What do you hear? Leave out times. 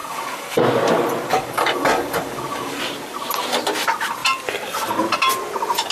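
Metal kitchen utensils and containers being handled: a string of separate clinks and knocks, some ringing briefly.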